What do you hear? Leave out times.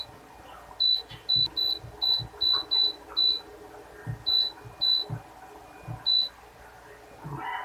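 Touch control panel of a Hannabishi air fryer beeping at each button press: about two dozen short, identical high beeps, several in quick runs, as the settings are stepped through.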